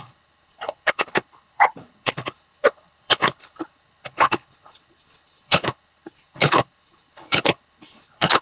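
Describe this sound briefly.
Steel measuring cup and plastic cup clinking and tapping against ceramic and glass bowls while orange juice is scooped and poured.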